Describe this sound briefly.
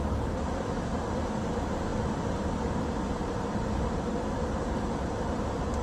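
Steady road and engine noise of a car driving along at speed.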